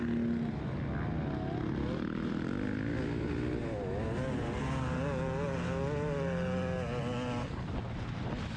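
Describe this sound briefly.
Several dirt-bike engines running hard at once, their pitch rising and falling as the riders work the throttle, loud and without let-up.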